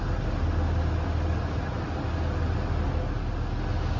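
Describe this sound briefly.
A ferry's engine running steadily with a deep hum and a few steady tones, with wind and water rushing over it.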